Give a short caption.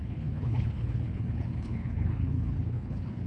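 Street ambience.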